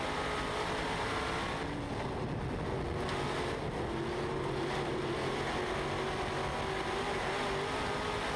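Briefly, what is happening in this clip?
Dirt modified race car's V8 engine heard from inside the cockpit, running hard at racing speed.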